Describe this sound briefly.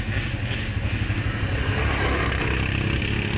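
Suzuki KingQuad 750 ATV idling with a steady rapid pulse while another ATV rides past close by.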